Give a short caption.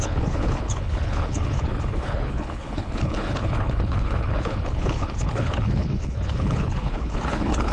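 Wind rushing over a bike-mounted action camera's microphone during a fast mountain-bike ride on dirt singletrack. Tyre noise on the dirt and rattles and knocks from the bike over bumps run underneath.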